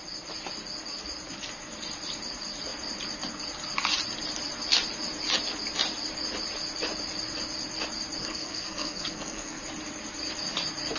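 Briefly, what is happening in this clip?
Crickets chirring in a steady high trill behind close-up eating sounds.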